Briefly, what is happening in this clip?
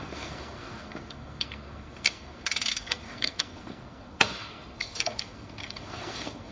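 A hammer tapping a hex socket on an extension into a rear differential drain plug.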